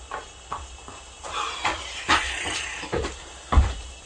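Running footsteps crunching on a gravel driveway, about two a second, growing louder as the runner comes closer, then a heavier thump near the end as he reaches the cabin doorway.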